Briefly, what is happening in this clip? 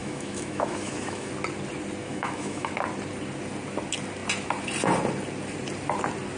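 Scattered small clicks and taps of a rubbery toy keychain and its metal key ring being handled against a cardboard box.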